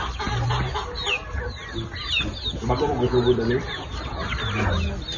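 Young chickens clucking and peeping: short high peeps that fall in pitch, coming thick about one and a half to three and a half seconds in, over lower clucks.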